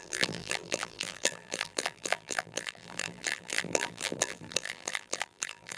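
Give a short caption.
Metal utensil mashing ripe banana and brown sugar in a glass mixing bowl.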